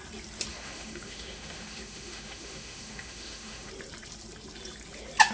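Plastic ketchup squeeze bottle squirting ketchup onto a meatloaf: faint squelching, with one louder, sharp sound about five seconds in.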